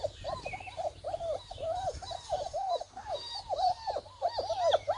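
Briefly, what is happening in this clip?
Several German Shepherd puppies whining and squealing together: many short calls that rise and fall in pitch, overlapping in quick succession.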